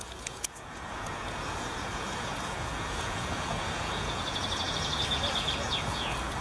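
Steady hum of city traffic, swelling a little about half a second in, with a short high bird trill about four and a half seconds in.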